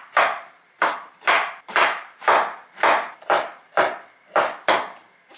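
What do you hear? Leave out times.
Kitchen knife slicing king oyster mushroom into strips on a wooden cutting board.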